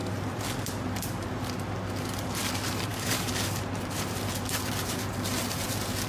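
Melon seeds and cashews crackling with scattered sharp ticks as they dry-roast in a nonstick pan on a gas flame, over a steady low hum.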